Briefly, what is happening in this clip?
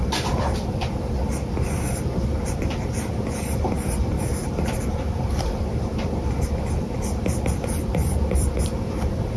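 Apple Pencil tip scratching and tapping on an iPad's glass screen in many short, quick strokes, faint.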